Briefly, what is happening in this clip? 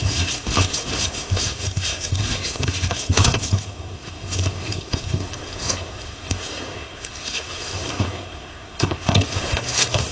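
Gloved hands handling a laptop LCD panel in its plastic bezel and working its mounting screws with a small screwdriver: rustling, light scrapes and small clicks.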